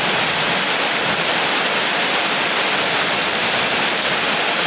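Heavy rain pouring onto a street covered in shallow floodwater: a dense, steady hiss of drops striking the standing water.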